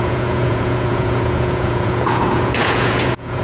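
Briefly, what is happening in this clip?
Steady hum of an indoor tennis hall's air handling, with a few faint ticks.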